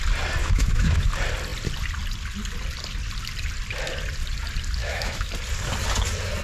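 Wind rumbling on a handheld action camera's microphone, with boots scuffing and crunching on loose rock and gravel during a steep scramble. The rumble is strongest in the first second or so.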